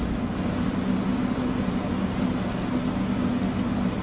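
Steady low electrical hum with a faint even hiss, the background noise of the microphone and room, with a few faint light ticks scattered through.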